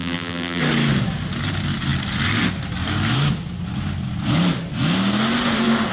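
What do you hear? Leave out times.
Monster truck engine revving hard in repeated bursts.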